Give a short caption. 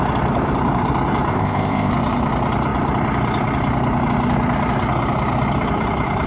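Semi-truck's diesel engine running steadily as the rig backs slowly.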